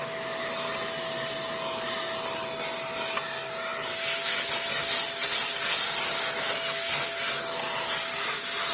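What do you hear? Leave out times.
Vacuum cleaner running steadily in use, a constant motor whine under the rush of air, the airflow noise swelling and easing at times as it is worked.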